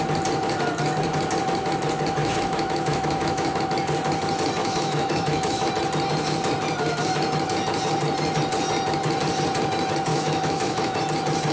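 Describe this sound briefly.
CNY portable computerized embroidery machine stitching a design: a steady motor hum with a fast, even needle clatter.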